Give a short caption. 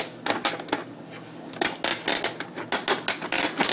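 Stiff clear plastic CPU packaging being pried and wrestled open by hand: a run of irregular plastic clicks, snaps and crackles.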